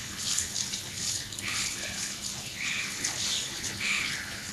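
Close-up eating sounds of a person eating rice and curry by hand: short wet chewing and lip-smacking noises, about one a second.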